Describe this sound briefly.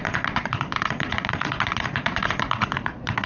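Fast, continuous typing on a Sheesh40 V2 split 40% mechanical keyboard, handwired hotswap with an acrylic case and plate, fitted with unlubed Haimu Sea Salt tactile switches and Aifei white-on-black keycaps. The rapid key strokes pause briefly a few times.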